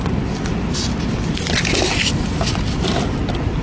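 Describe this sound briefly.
Paper rustling and handling noise as a lined paper notebook is set down on a desk and its pages are turned.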